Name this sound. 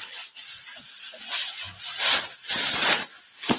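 plastic bag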